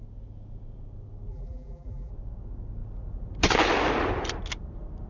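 A single shotgun blast a little over halfway through, sudden and loud, fading over about a second, followed by two sharp clicks a fraction of a second apart, over a steady low rumble.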